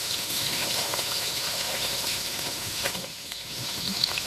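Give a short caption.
Slices of boiled, pounded beef sizzling and crackling in shallow oil in a frying pan, a steady hiss given a quick fry rather than fried crisp.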